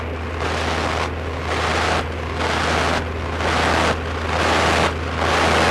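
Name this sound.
radio static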